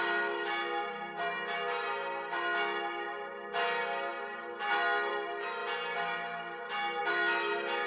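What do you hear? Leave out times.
Swinging church bells of a 1948 Petit & Fritsen ring, heard up close in the bell chamber.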